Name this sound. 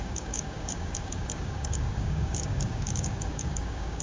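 phone app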